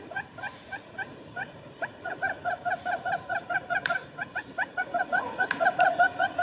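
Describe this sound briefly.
Barred buttonquail calls played as a lure recording.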